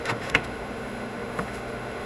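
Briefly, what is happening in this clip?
Small metal clicks of a screwdriver and drag parts being worked inside a Penn Spinfisher V 6500 spinning-reel spool.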